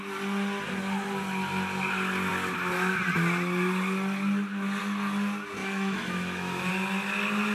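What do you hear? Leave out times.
Hatchback car spinning donuts: its engine is held at steady revs with brief dips and recoveries a few times, under a continuous squeal of spinning tyres.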